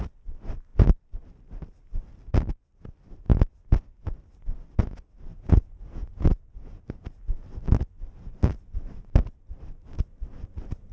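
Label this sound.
camera handling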